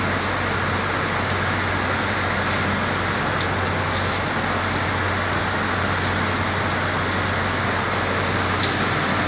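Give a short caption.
Steady mechanical drone of a solid-fuel steam boiler house at work.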